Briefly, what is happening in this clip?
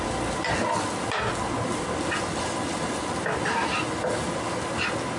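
Shallots and garlic sizzling in a nonstick frying pan while a utensil stirs them, its edge knocking and scraping against the pan about a dozen times at an irregular pace.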